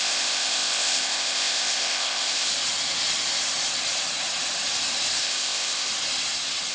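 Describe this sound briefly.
Narrow-gauge steam locomotives letting off steam while being readied for a run: a steady loud hiss.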